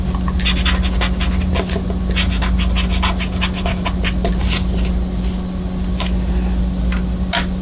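Pen writing on a small paper label: faint, quick scratchy strokes for a few seconds. Near the end a single light tap, as a fraction piece is set down on the table.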